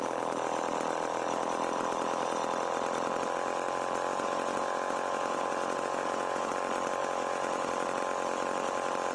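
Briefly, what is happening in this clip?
Remington Super 754 chainsaw's two-stroke engine running steadily without cutting.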